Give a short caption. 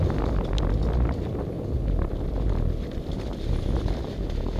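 Mountain bike descending a wet, muddy, rocky trail at speed: wind buffeting the microphone over the steady rumble of the tyres on the dirt. Many small knocks and rattles come through as the bike hits rocks.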